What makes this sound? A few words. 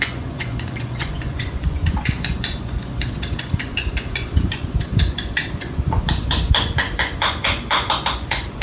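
chopsticks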